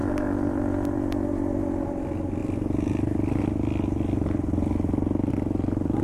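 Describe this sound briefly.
A vehicle engine running steadily under way, its pitch rising and falling slowly as the revs change, with scattered knocks and clatter.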